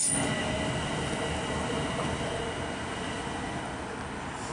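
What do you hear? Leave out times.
ÖBB Talent electric multiple unit running along a station platform, its wheels squealing with steady high tones and a gliding motor whine over the rumble.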